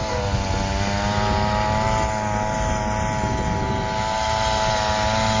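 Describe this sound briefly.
Small motor running steadily at high speed, its whine wavering slightly in pitch, over a low rumble.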